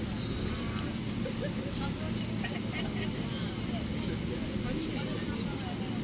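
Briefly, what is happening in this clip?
Steady drone of an airliner cabin in flight, the engines and airflow making a constant low hum, with faint passenger voices under it.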